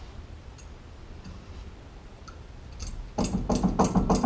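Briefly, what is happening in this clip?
Wrench working the castle nut on a front wheel hub spindle, tightening it on the wheel bearing: scattered metal clicks and clinks.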